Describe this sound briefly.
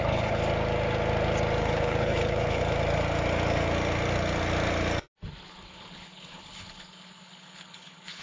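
Motor of a long wooden river boat running steadily underway.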